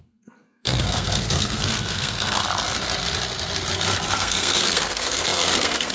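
Self-powered truck of an HO-scale model locomotive, weighted with two weights on the back, running along the track: its small electric motor and worm-gear drive give a steady mechanical whir. The whir starts abruptly about half a second in, after near silence.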